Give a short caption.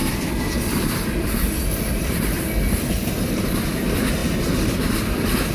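A CSX GE ES44AH diesel locomotive's multi-chime air horn sounds for the road crossing as the train approaches.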